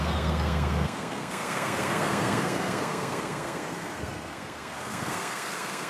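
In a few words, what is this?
ocean waves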